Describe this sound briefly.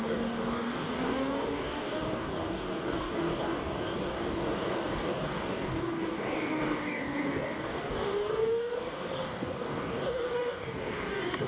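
Electric go-kart motor whining, its pitch rising and falling with the kart's speed.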